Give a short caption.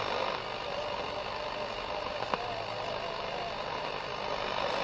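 Golon AM radio tuned across the medium-wave band, giving a steady hiss of static with weak, distant stations buried in it. The noise changes character a few times as the frequency steps up.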